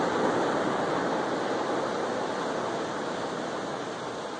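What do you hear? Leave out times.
Pacific Ocean surf breaking and washing up a beach.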